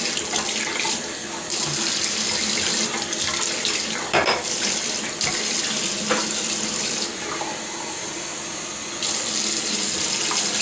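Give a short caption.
Bathroom faucet running steadily into a ceramic sink basin, an even splashing hiss whose tone dulls for a couple of stretches as hands go under the stream. A few sharp knocks stand out.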